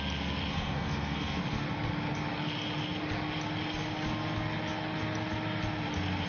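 Kawasaki ZZR1400 (ZX-14R) inline-four engine pulling at high speed, heard onboard over wind rush; its pitch rises slowly and steadily, then dips briefly near the end.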